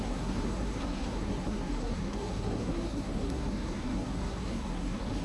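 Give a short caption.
Tour helicopter in flight: steady, loud rotor and engine noise, heaviest in the low end, with a faint steady whine above it.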